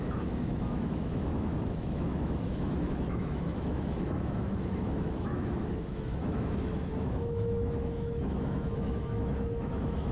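Loud, steady rumble and rattle of the Jurassic Park flume-ride boat and its ride machinery moving through the dark show building, with a steady mid-pitched hum joining about halfway through.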